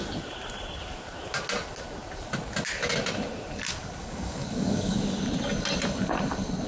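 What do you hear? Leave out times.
Light metal clinks and knocks of an aluminium camp cookset being handled: pot, lid and pot gripper tapping against each other and the stove, a dozen or so separate strikes.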